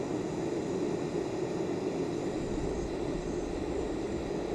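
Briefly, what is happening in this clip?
Portable gas stove burner running at full flame under a stainless-steel coil heater attachment.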